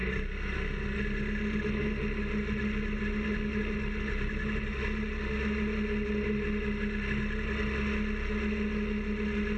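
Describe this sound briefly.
Minibike's small engine running at a steady cruising speed.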